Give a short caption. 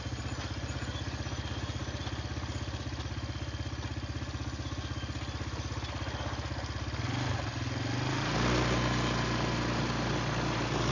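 Quad bike (ATV) engine running steadily at low speed.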